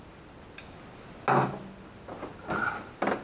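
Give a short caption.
Plastic cowl panel being pressed and seated by hand, giving a few sharp clicks and knocks.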